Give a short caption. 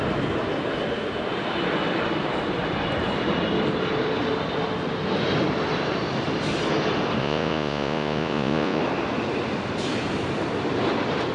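Airbus A330 jet airliner landing: loud, steady jet engine noise on the approach and through touchdown.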